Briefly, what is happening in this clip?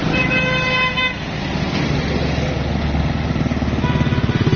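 Road traffic passing close by, with a steady engine and tyre rumble. Vehicle horns honk through it.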